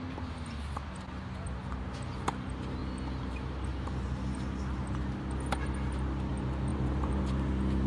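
Tennis ball struck by rackets in a rally, a sharp pop about every three seconds. Under the pops runs a steady low mechanical hum that grows louder.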